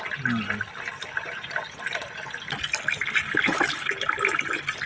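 Water splashing and dripping as freshly caught squid are handled in a basin and dumped into a bucket of water, with many small irregular wet splashes.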